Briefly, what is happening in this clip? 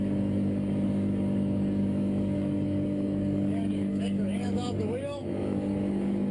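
Suzuki DF300 outboard motor running steadily at cruising speed, a level engine hum over hull and water noise, heard from inside the boat's enclosed cabin.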